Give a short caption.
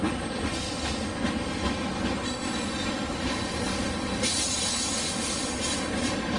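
A freight train rolling past.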